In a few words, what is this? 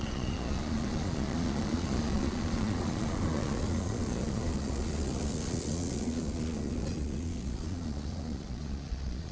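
train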